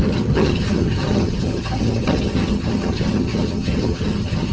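Liquid splashing and trickling steadily, starting suddenly, with a few small knocks, over a steady low hum.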